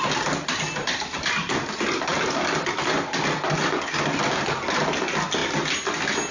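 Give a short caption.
A dense, irregular clatter of many small taps and knocks from a group of children playing with sticks and plastic toys, with no clear rhythm.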